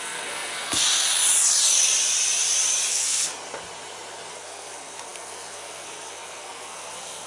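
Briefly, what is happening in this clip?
Miele canister vacuum cleaner running steadily with a hissing suction rush.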